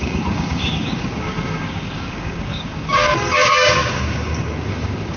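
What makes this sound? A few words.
vehicle horn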